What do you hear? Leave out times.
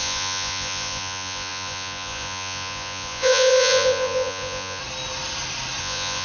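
Shay geared steam locomotive venting steam with a steady hiss.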